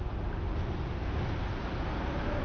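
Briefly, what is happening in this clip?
Steady rumble of city road traffic mixed with wind on the microphone of a moving bicycle.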